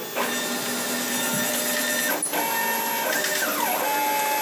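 Stepper motors driving a CNC router's gantry on a dry test run, with the router spindle switched off and the bit held above the work. They make a whine of several steady tones that start a moment in, then shift pitch in steps and glide up and down as the axes change speed and direction.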